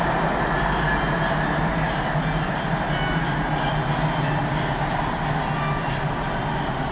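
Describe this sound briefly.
Interior running noise of a Kuala Lumpur MRT metro train in motion: a steady rumble of wheels on the track with a constant low hum, level and unchanging throughout.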